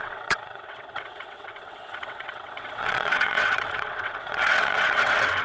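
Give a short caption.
Dirt bike engine revving up and down on a trail ride, the throttle rising and falling continuously.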